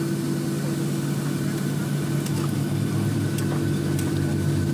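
Cabin noise of a Boeing 737-700 taxiing after landing: a steady low drone from the engines at idle, with a thin steady high whine on top and a few faint clicks.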